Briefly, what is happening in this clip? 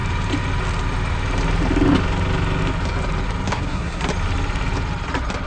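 1980 Yamaha G8 golf cart running while being driven: a steady low engine drone, with small clicks and knocks from the moving cart.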